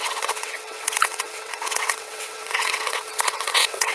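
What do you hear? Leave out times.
Small screws being turned into a plastic remote-control case with a small screwdriver: faint, irregular scraping and clicking.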